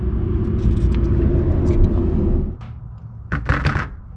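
A steady mechanical hum and rumble with a held tone, cutting off a little over two and a half seconds in, followed by a short clattering burst near the end.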